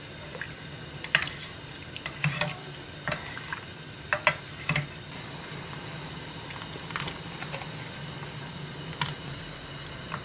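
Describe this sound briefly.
A wooden spoon stirring soybean paste (doenjang) into water in a pot, the water sloshing.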